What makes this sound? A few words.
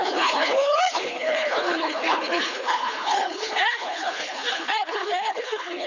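crowd chatter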